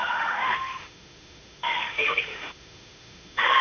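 Indistinct voices over a phone-quality broadcast line, heard in three short bursts about a second long each with near-silent gaps between them.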